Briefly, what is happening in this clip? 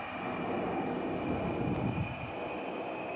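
Taipei Metro C321 electric train accelerating out of the station.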